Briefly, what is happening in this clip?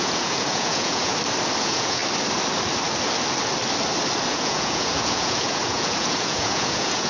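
Swollen river rushing over rocks and through rapids.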